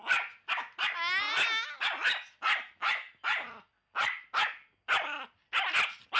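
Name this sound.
dog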